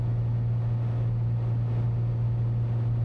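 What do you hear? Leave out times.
Steady drone of a Cessna 182's piston engine and propeller in level cruise flight, heard inside the cabin: a strong low hum that holds one pitch under an even rushing noise.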